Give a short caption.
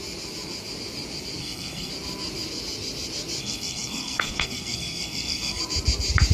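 A steady, high-pitched chorus of insects with a fast pulsing texture.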